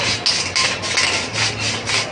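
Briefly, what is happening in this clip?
Light rubbing and rattling as a spray-paint can and a motorcycle muffler hanging on a wire are handled.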